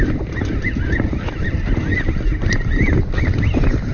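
Wind buffeting the microphone, with a run of short, high chirping squeaks repeating a few times a second throughout.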